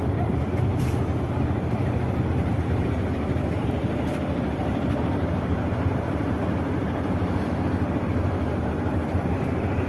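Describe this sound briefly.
Diesel engines of Scania heavy tank-transporter trucks idling, a steady low rumble with a few faint clicks.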